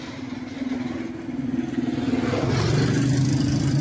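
A motor engine drawing closer, growing steadily louder until about three seconds in and then holding at full strength.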